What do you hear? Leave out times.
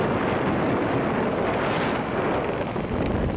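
Wind buffeting the microphone of a camera carried aloft on a parasail.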